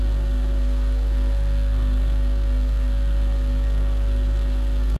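Steady electrical mains hum with a stack of steady overtones, carried on the recording's audio track; it cuts off abruptly into dead silence near the end.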